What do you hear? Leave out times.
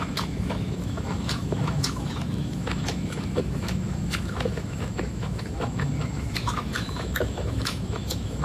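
Close-up mouth sounds of a person biting into and chewing a grilled beef roll wrapped around enoki mushrooms and bell pepper.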